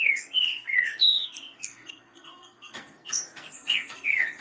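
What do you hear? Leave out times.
Caged green-winged saltators (trinca-ferro) singing fast songs.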